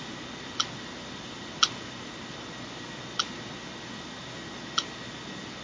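Five faint, sharp computer mouse clicks at uneven intervals, the last about four and a half seconds in.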